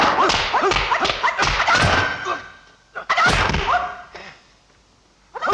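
Film fight sound track: a martial artist's high-pitched shrieking fighting cries mixed with sharp punch and kick impact effects, in three bursts, the longest at the start, another a little past the middle, and a short one near the end.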